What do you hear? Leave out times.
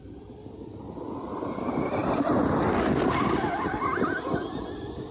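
Traxxas Hoss RC monster truck driving past at speed, its brushless electric motor whining and its tyres tearing through dirt.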